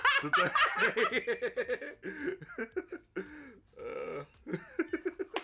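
Laughter, in several bursts of quick, rhythmic pulses.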